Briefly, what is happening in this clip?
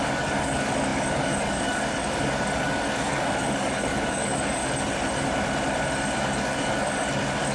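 Airbus Helicopters AS355N Ecureuil 2 (TwinStar) running on the ground with its twin Turbomeca Arrius turboshafts and main rotor turning. The sound is a steady, unchanging rush with a high, constant turbine whine.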